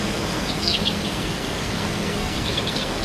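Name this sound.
bird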